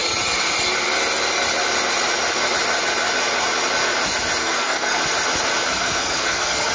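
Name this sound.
cold cut saw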